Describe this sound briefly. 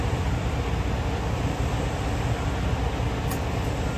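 Diesel semi-truck engine idling steadily with a low rumble.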